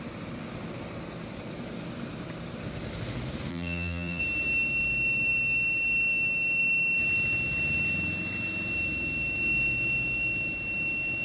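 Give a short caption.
Engine of a heavy-haulage multi-axle transporter running as it moves slowly under load, its revs rising and falling several times.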